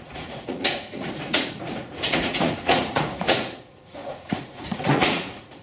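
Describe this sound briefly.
Vinyl siding panel being slid and pushed into place, the plastic scraping and rustling against the neighbouring courses in irregular strokes, with a few sharp clicks as it is pressed home.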